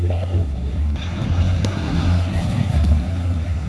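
Street ambience in a busy town centre: indistinct voices of passers-by and vendors over a steady low rumble.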